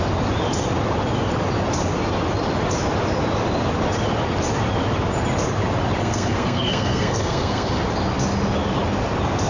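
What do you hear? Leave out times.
Small birds calling with short, high chirps over and over, with a few brief trills, over a steady rushing background noise.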